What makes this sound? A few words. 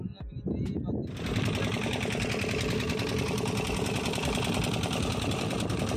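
boat engine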